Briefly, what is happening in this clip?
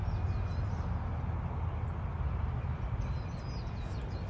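Wind buffeting the phone's microphone as a steady low rumble.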